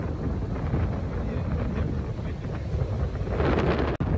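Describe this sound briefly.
Strong storm wind buffeting the microphone over heavy breaking surf: a loud, rumbling rush that swells and eases.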